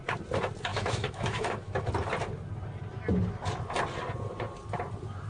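Irregular knocks and slaps on a fiberglass boat deck from a freshly gaffed cobia flopping about, over a low steady hum.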